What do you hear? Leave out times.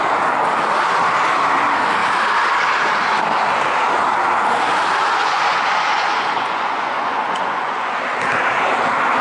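Steady rush of road traffic, with tyre noise swelling and easing as vehicles pass.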